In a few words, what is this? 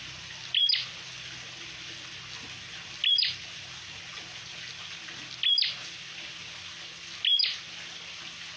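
songbird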